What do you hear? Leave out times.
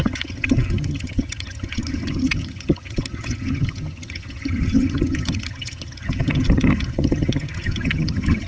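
Muffled underwater water noise as heard by a submerged camera.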